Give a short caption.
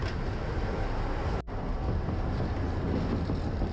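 Moving Amtrak passenger train heard from inside the cars.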